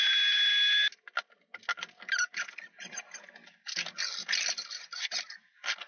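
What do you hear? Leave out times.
Benchtop thickness planer running steadily with a high whine as a board feeds through.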